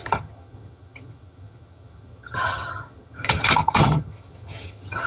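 A person sniffing and catching her breath as she begins to cry. There are a few short, sharp breathy noises, the loudest a cluster about four seconds in.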